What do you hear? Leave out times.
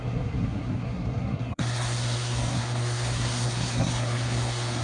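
Case IH 2166 Axial-Flow combine running, a steady diesel engine hum over a wide machine noise.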